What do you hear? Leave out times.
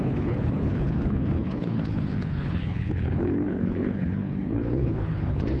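Yamaha YZ250F four-stroke single-cylinder motocross bike engine heard from the rider's helmet camera, revving up and down again and again as it is ridden hard around the track. Wind and dirt noise run under it.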